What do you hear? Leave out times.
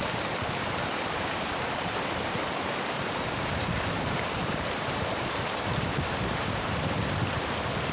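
Shallow rocky mountain stream rushing over stones, a steady hiss of running water, with wind buffeting the microphone in uneven low gusts.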